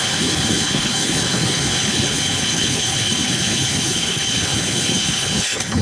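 Total cordless drill running at steady high speed as a twist bit bores through a metal plate, its motor whine holding one pitch and sagging slightly under the load. It stops about five and a half seconds in.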